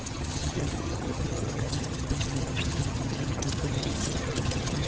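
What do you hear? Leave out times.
Wind rumbling on the microphone, over faint crackling and sizzling of oysters grilling in their shells over a charcoal fire.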